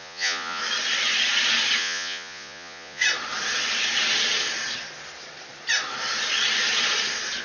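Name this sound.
soda maker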